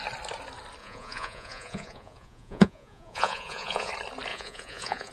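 Water pouring and splashing into a stainless steel pot over kombu and dried shiitake, filling it for soup stock. The pouring comes in two stretches, with a brief gap and a single sharp knock about two and a half seconds in.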